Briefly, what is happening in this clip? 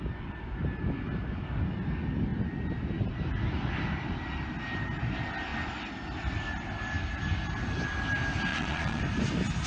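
Twin-engine Airbus A320-family jet airliner on final approach and landing, its jet engines giving a steady rumble with a thin high whine that slides slowly down in pitch.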